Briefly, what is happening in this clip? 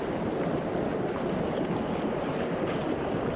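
Fast-flowing flood water of a river rushing and churning in standing waves, with continuous splashing right at the microphone, which sits at water level.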